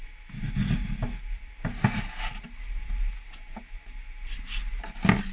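A hand-held 3D-printed plastic model cabin being handled: small scattered clicks and rubs of plastic, with a few low handling bumps, over a steady low hum.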